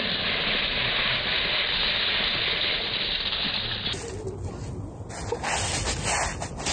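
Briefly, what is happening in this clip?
Coarse sea salt poured by hand onto aluminium foil, a steady hissing patter of falling grains.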